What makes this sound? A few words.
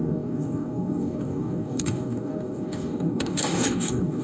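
room tone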